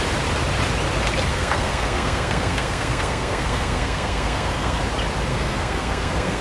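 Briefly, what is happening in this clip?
Steady, even hiss of forest ambience, with a few faint short bird calls scattered through it.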